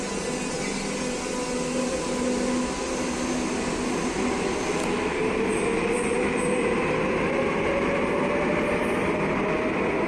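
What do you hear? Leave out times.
Madrid Metro Serie 5500 electric train humming at the platform.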